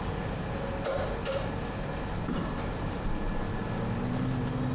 Pavshinskiy bulvar, Krasnogorsk, Moscow oblast, Russia - Hot weather in Moscow area. Street sounds, noises. Construction worker speaking on the phone
Recorded on Sony PCM A-10